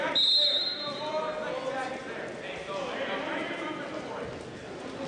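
Coaches and spectators calling out across a large gym, with a short high-pitched whistle blast about half a second in.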